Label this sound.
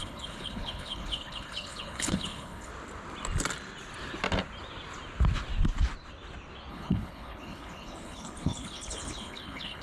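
goose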